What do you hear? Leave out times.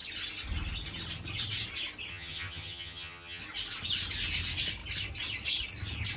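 Mixed flock of aviary finches chirping and twittering, many short high calls overlapping without a break, with occasional low bumps underneath.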